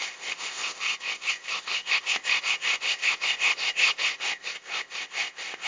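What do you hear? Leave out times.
Hand saw cutting across a fallen log, with steady back-and-forth raspy strokes.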